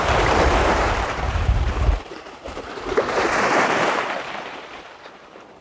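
Small waves breaking and washing over a shingle beach in two surges a couple of seconds apart, fading away near the end, with wind rumbling on the microphone during the first surge and a brief click about three seconds in.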